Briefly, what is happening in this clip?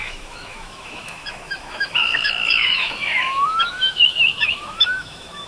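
Several birds chirping and singing, many short calls overlapping.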